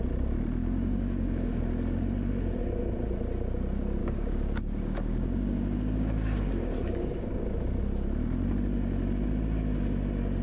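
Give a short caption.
2003 Nissan Patrol Y61's 3.0-litre four-cylinder turbodiesel working up a rocky climb, its revs rising and falling as the truck crawls over the rocks.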